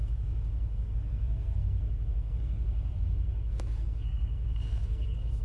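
Steady low rumble inside a car's cabin with the engine running.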